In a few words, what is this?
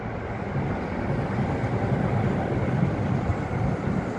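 train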